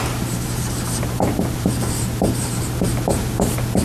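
Dry-erase marker writing on a whiteboard: a run of short, faint strokes starting about one and a half seconds in.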